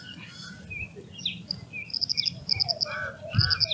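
Birds chirping faintly in the background, with short rapid high trills repeating from about two seconds in, along with a few lower notes, and a brief soft knock near the end.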